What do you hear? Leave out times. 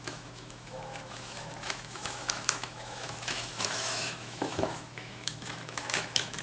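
Paper gift bag and clear plastic bag being handled and opened: irregular crinkling and rustling with scattered sharp crackles and taps.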